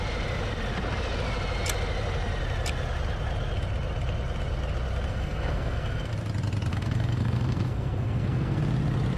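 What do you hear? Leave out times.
Harley-Davidson V-twin motorcycle engine running on the move, its note rising and falling with the throttle, over steady wind and road noise.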